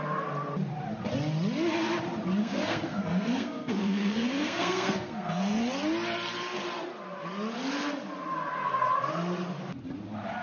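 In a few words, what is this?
car engine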